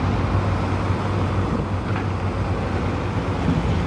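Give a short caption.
Heavy-equipment diesel engine running steadily as an excavator loads mud into a dump truck.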